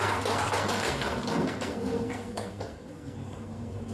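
Scattered hand-clapping from a small audience, a few claps a second, thinning out and dying away about two seconds in.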